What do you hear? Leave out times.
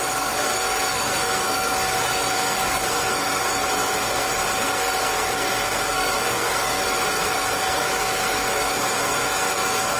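A 16mm film projector running, with a steady mechanical hum and hiss carrying several constant high tones. The film itself is silent.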